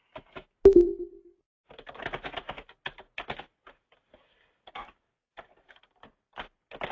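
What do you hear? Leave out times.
Typing on a computer keyboard: bursts of rapid key clicks separated by short pauses.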